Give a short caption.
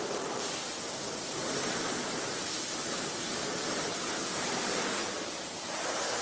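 Pressure washer spraying water onto a semi truck.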